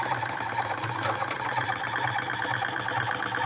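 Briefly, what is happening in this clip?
Silim 12-volt electric hopper-fed cigarette-rolling machine running steadily, its motor and tube-filling mechanism whirring without a break as it fills tubes with tobacco.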